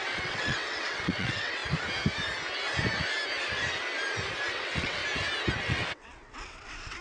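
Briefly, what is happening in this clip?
A seabird nesting colony: a dense chorus of many seabirds calling over one another.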